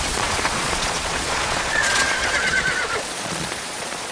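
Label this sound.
horse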